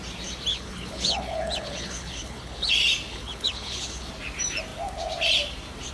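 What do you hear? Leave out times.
Birds chirping: frequent short, high chirps.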